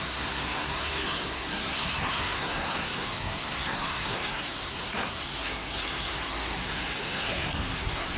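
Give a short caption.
A pack of 1/10-scale electric 2wd short-course RC trucks racing: a high-pitched whine from the motors and drivetrains that keeps rising and falling as they accelerate and brake, with scattered sharp knocks from the trucks landing and hitting things.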